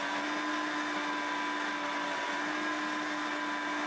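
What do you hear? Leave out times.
Vitamix high-speed blender blending chopped carrot, cucumber and walnuts into a thick dressing.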